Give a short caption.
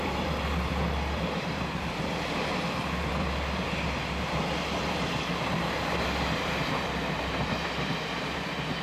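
Seven-car train of KiHa 40-series diesel railcars running through a station without stopping.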